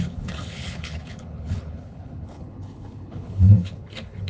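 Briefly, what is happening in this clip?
Small objects being handled and set down on a tabletop.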